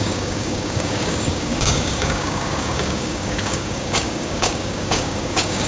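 A metal wire strainer clinking against the frying pan and plate as fried shankarpali are scooped out of the oil, with the hot oil sizzling faintly behind. There is one sharper knock about one and a half seconds in, then four light clicks close together near the end.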